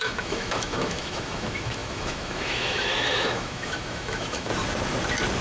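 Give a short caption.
Irregular sharp metallic clicks of a hand wrench being worked on a radiator hose clamp, coming in small clusters.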